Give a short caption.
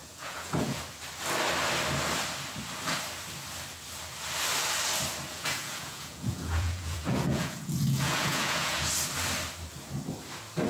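Large foam sponges soaked in dish-soap suds being squeezed and wrung by hand.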